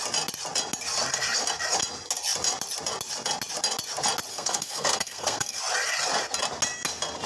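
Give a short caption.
Mutton in a thick white gravy sizzling in a hot karahi while a metal spoon stirs and scrapes the pan.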